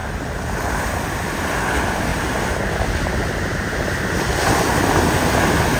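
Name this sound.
surf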